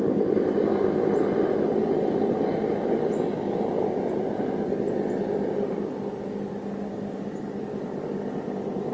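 Steady low rumble of the Falcon 9 rocket fire burning on the launch pad after the explosion, slowly getting quieter.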